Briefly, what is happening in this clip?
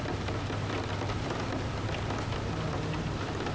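Light rain pattering, with many scattered individual drips over a low steady hum.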